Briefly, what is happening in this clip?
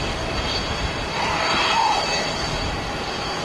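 Boeing 767-300 airliner's twin turbofan engines running at low taxi thrust: a steady rush with a high whine of several tones.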